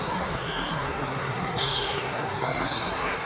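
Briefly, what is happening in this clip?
Class 37 diesel locomotive approaching under power.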